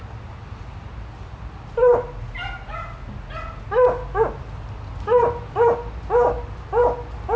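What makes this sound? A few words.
dog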